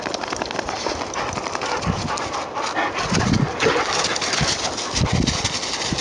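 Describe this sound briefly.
Footsteps crunching through thin snow and dry grass.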